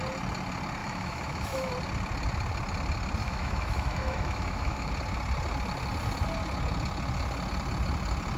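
The diesel engine of a 2010 International 4000 box truck idling steadily, a low even rumble.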